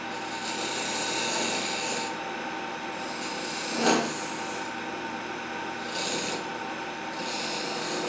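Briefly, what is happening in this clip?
A wood lathe runs with a steady motor hum while a hand-held turning chisel scrapes and cuts a spinning wooden table leg.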